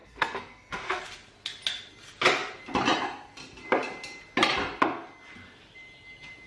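Kitchen clatter of crockery and cutlery being handled: a string of about eight sharp knocks and clinks over five seconds, then quieter.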